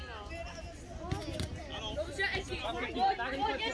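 Mixed voices of people chattering and calling out across a football pitch, with one sharp knock about one and a half seconds in, over a steady low rumble.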